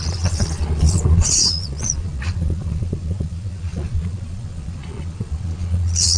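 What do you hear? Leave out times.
Newborn long-tailed macaque crying in short, shrill, high squeals.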